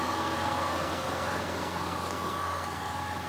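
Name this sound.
tractor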